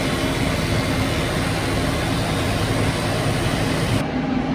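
Pet drying cabinet blowing a steady rush of air over a wet dog. About four seconds in, it changes abruptly to a duller, lower blowing sound.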